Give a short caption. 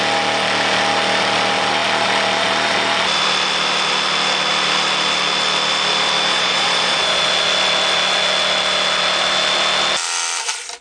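Corded jigsaw cutting through sassafras boards, its motor running steadily under load.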